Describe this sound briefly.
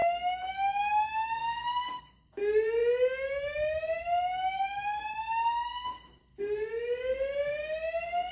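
Fire alarm voice-evacuation speakers on a Notifier NFS2-3030 system sounding the whoop evacuation tone.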